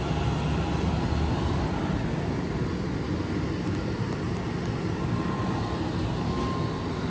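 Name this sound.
fire engine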